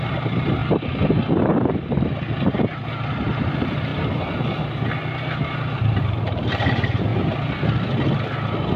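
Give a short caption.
Motorcycle engine running at a steady cruising speed, with tyre and wind noise from riding.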